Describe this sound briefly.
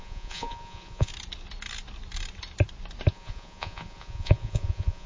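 Hand socket ratchet clicking in short, uneven strokes as it works a fastener, with scattered metal taps and knocks.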